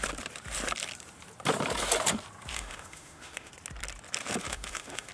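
Rustling and crinkling as a small cardboard box is opened and a battery wrapped in a plastic bag is pulled out, loudest about one and a half seconds in.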